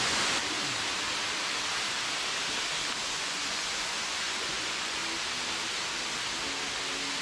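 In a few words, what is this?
waterfall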